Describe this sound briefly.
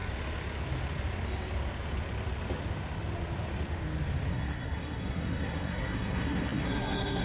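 Street traffic with engines running. A heavy vehicle passes close.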